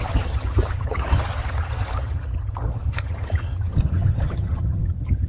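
A red drum thrashing and splashing in shallow water as it is scooped into a landing net, a dense splashing hiss with scattered smacks over the first two seconds or so. From about four seconds in, a low rumble takes over.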